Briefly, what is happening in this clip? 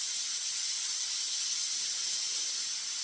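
TIG welding arc running steadily on thin-wall stainless steel tube, an even, continuous hiss as the butt weld is fused without filler wire.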